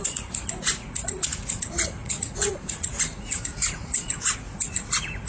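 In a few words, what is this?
bird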